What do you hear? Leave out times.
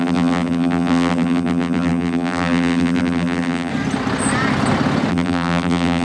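Vintage AEC lorry engines running as the lorries move slowly past.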